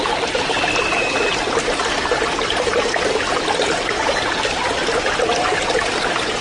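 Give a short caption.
Steady rushing noise like running water.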